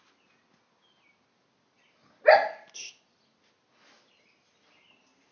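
A dog barks once, sharply, a little under two and a half seconds in, followed at once by a softer, shorter second bark.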